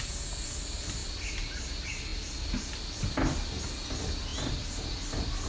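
Forest insects keep up a steady high drone with an even, fast pulsing, and a few short bird chirps come through. There is a single soft knock a little past the middle.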